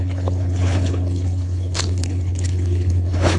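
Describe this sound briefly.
Water pouring steadily from a plastic jug into a clear plastic shoebox, splashing and trickling onto the water already inside as the homemade quail waterer fills. A steady low hum runs underneath.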